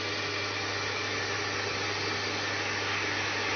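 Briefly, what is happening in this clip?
Handheld hairdryer running steadily, blowing air with a low hum under the rush.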